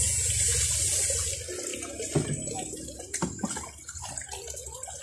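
Water poured from a plastic pitcher splashing over a wet dog's back for about the first second and a half, then softer splashing with a few sharp knocks as the pitcher is dipped back into the basin.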